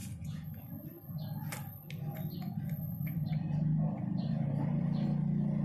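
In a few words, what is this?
vehicle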